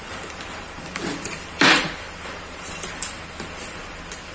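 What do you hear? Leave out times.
Scattered small clicks and taps of a screwdriver and wires being worked into the terminals of contactors and an overload relay.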